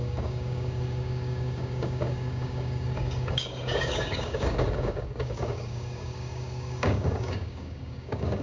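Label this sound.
garbage truck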